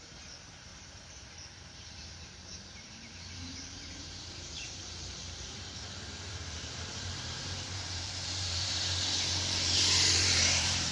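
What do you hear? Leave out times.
Motor vehicles driving past.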